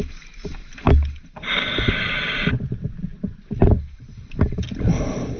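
A scuba diver breathing through a regulator. A hiss of inhaled air comes about one and a half seconds in and again near the end, about three seconds apart, with a rumbling exhalation between them. Scattered knocks run through it.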